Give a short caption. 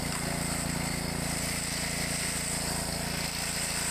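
Honda GC160 single-cylinder engine on a pressure washer, pull-started.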